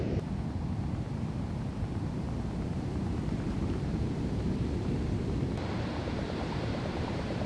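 Breaking ocean surf and whitewash, a dense steady rush with wind buffeting the microphone. The sound changes abruptly about half a second in and again about six seconds in, where it turns hissier.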